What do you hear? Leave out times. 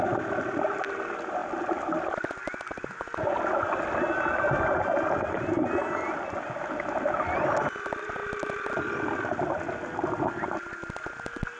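A pod of dolphins heard underwater: many short rising and falling whistles overlapping one another, with scattered clicks, over a steady underwater hiss.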